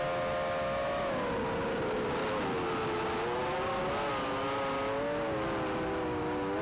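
Eachine Wizard X220 racing quadcopter's brushless motors and Racerstar 5048 props whining loudly. The pitch drops about one and a half seconds in as the throttle eases, the motors split into several separate tones, then the pitch climbs again near the end. A steady rush of air noise runs beneath the whine.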